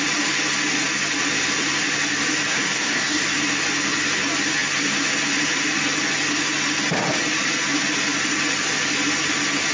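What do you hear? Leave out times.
Band sawmill running steadily with an even mechanical hum and hiss.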